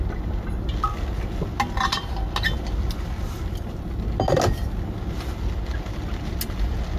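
Low steady rumble of a car cabin, with a few light clinks about one and a half seconds in and a short, louder handling noise about four seconds in.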